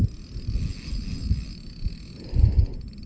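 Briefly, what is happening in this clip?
Wind buffeting an outdoor camera microphone in uneven low rumbling gusts, with a few faint clicks from handling the spinning reel.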